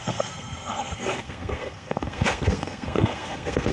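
Irregular knocks and taps over a faint background hiss, with the sharpest pair near the end.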